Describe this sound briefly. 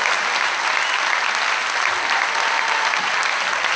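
Concert-hall audience applauding after a dance performance, the clapping dense and steady and slowly dying down.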